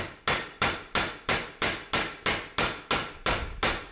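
A steady run of about a dozen claw-hammer blows, about three a second, on mineral-insulated copper-clad (pyro) cable lying on a steel vice anvil, each blow ringing briefly. The blows are flattening the cable until it breaks down into a dead short between its conductors.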